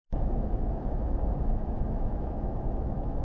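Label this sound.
car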